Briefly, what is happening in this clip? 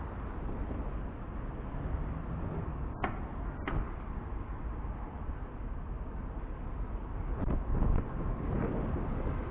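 Engines of buses running and pulling past close by amid steady road-traffic noise. The rumble sits low and swells loudest as buses go by.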